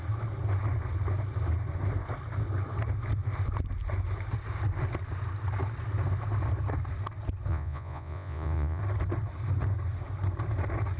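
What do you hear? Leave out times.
Wind and water rushing over a camera on the nose of a surfboard riding a wave: a loud, steady low rumble of wind buffeting the microphone, with the hiss of the board cutting through the water and spray.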